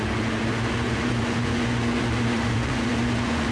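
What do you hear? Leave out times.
Honeywell HW-690 window fan running with a steady motor hum.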